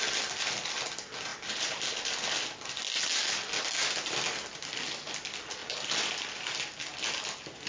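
Packaging of a small keychain being handled and opened, crinkling and rustling irregularly, with two louder crackles about three and four seconds in.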